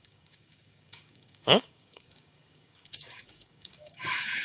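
Typing on a computer keyboard: irregular key clicks, thickening into a quick run of keystrokes near the end. About 1.5 s in comes one short, louder sound that sweeps down in pitch.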